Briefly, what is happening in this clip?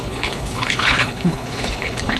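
A drink poured from a plastic bottle into a cup: a thin, steady pouring trickle with scattered small clicks and drips.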